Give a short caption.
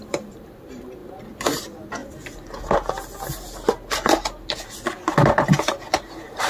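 A cardboard product box being handled on a table: scattered clicks and knocks of the box and a utility knife.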